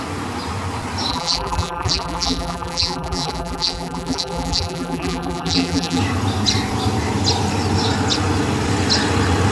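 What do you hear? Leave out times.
A passenger train rolling past on the near track.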